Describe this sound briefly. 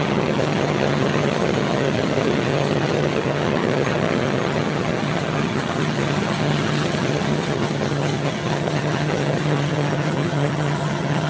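Freight train tank cars rolling past close by.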